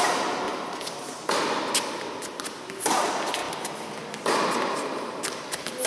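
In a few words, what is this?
tennis racket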